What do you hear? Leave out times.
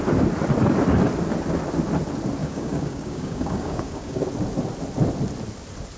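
Thunder over steady rain.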